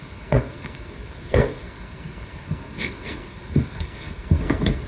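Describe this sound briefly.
Rubber sole of a canvas high-top sneaker tapping on a laminate floor.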